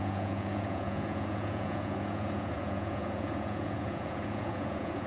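Two Kubota rice combine harvesters, one a DC60, running steadily while cutting and threshing ripe rice: a constant engine hum with a noisy mechanical wash over it.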